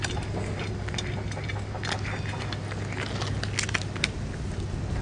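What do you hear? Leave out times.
A cat chewing and licking up grilled bonito and chicken pieces from a metal bowl: many small irregular wet clicks and smacks, with a steady low hum underneath.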